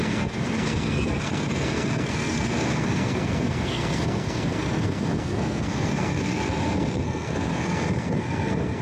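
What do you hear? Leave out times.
Honda motorcycle engine running under way, heard from the rider's seat, its pitch shifting with changes in speed, over steady road and wind noise and passing traffic.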